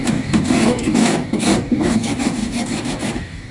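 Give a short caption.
Hand scraping and rubbing with irregular knocks as a steam oven is worked on during cleaning.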